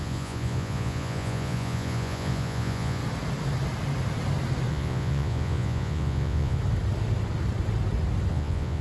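Passenger boat under way: a steady low engine and propeller rumble with the rushing of its churning wake, slowly getting a little louder.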